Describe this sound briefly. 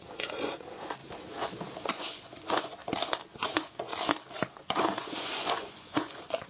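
Close-miked crunching and chewing of shaved ice dusted with matcha powder, eaten by the spoonful: a dense, unbroken run of crisp crunches.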